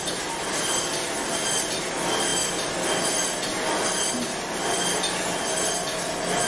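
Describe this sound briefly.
Poultry processing line machinery running: a steady, loud mechanical din from stainless conveyors and overhead shackle lines, with constant small clicks and knocks.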